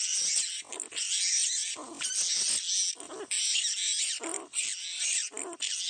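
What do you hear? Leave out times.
Large flying fox (kalong kebo) calls used as a hunting lure: harsh, rasping screeches and squawks following one another in quick, irregular succession.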